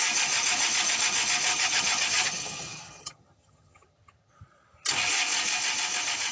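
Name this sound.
diesel engine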